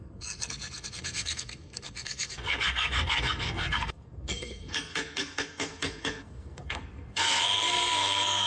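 Hand scraping and filing strokes, metal on metal, as the MIG welding torch's tip and nozzle are cleaned and refitted, quicker and sharper for a few seconds past the middle. About seven seconds in, a loud steady hiss with a faint whine cuts in as the MIG welder starts.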